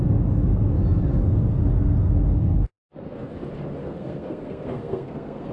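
Steady low rumble of a jet airliner's engines heard from inside the cabin. About two and a half seconds in it cuts off abruptly, giving way to the quieter, even background noise of an airport terminal corridor.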